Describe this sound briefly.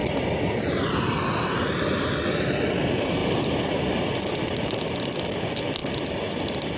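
Handheld butane gas torch firing a steady, rushing jet of flame into a pile of dry twigs to light a campfire.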